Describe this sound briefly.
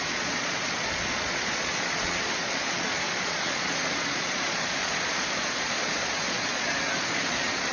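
Waterfall rushing steadily into a pool: an even hiss of falling water that does not change.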